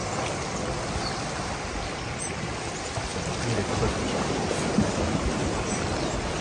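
Calm sea water lapping and washing against shoreline rocks, a low steady wash.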